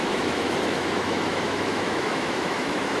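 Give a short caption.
Ocean surf from hurricane swell breaking toward the shore, a steady rush of whitewater with no pauses.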